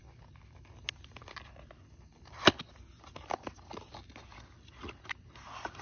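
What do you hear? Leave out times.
Hands opening a small paperboard retail box.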